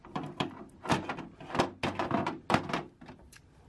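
Hard plastic action-figure parts clicking and knocking as a sword is pulled from the figure's hand and handled with its connector piece: a string of sharp, separate clicks and taps.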